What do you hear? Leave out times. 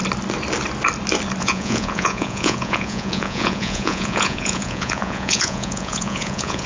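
Close-miked eating: crunchy bites and chewing of crispy breaded fried chicken and honeycomb, with many sharp crackles and clicks over a faint steady hum.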